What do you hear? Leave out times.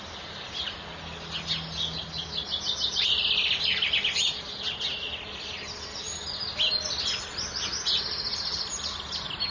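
Small garden songbirds singing and calling: high, rapid trilled phrases in bursts, with short chirps in between.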